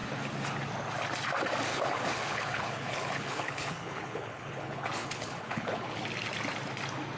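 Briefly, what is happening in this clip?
Shallow seawater in a rock pool splashing and trickling irregularly as hands scoop and rinse in it.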